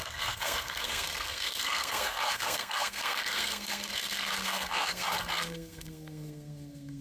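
Gloved hands rubbing and stirring a basketful of ginkgo nuts in a plastic mesh basket: a dense clattering, scraping rattle of the hard shells against each other and the plastic. It eases off about five and a half seconds in.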